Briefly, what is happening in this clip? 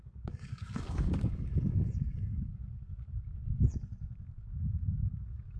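Wind buffeting the phone's microphone as a low, uneven rumble.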